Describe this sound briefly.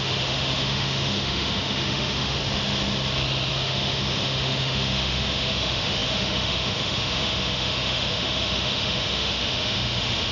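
Piper Cherokee 140's four-cylinder Lycoming engine and propeller running steadily, heard inside the cockpit together with a loud rush of wind noise.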